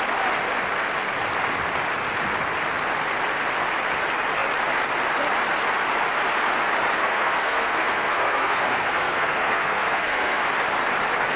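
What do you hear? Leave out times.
Audience applauding steadily, dense continuous clapping with no letup.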